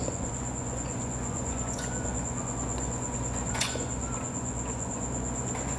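A person chewing a soft cookie coated in chocolate sauce with the mouth closed: three short wet mouth clicks about two seconds apart, over a steady electrical hum with a thin high whine.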